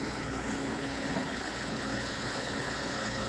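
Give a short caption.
Volvo EC210D crawler excavator's diesel engine running steadily under load as the machine tracks up a rocky dirt ramp.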